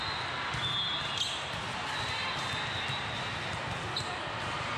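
Balls bouncing in a steady clatter of low thuds, with a few short high-pitched squeaks.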